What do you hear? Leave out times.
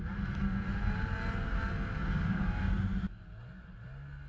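Ski-Doo snowmobile engine running hard under throttle.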